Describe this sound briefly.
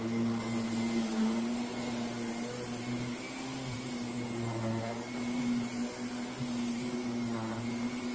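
A vacuum motor runs at a steady pitch.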